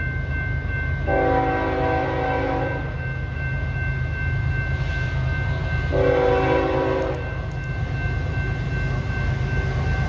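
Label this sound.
freight train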